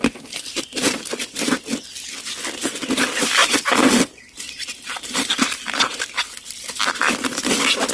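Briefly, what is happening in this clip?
Thin plastic bag crinkling and rustling in irregular bursts as it is pressed over the mouth of a glazed earthenware jar and tied down to seal it.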